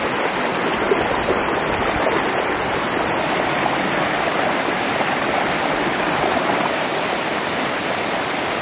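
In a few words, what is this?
river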